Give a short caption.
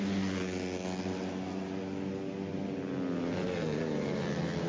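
Yamaha Jupiter four-stroke underbone race motorcycles running at high revs, several engines at once.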